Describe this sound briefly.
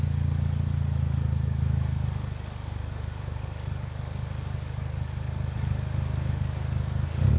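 Honda Civic Type R FK8's turbocharged 2.0-litre four-cylinder cold-starting through a Kakimoto Racing Regu.06&R exhaust.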